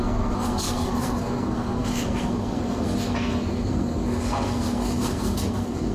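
Knife cutting through whole fish on a plastic cutting board: a few faint scraping strokes, over a steady low hum.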